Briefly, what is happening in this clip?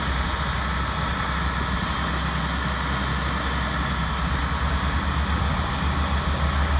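International 5488 tractor's six-cylinder diesel engine running steadily as the tractor moves about.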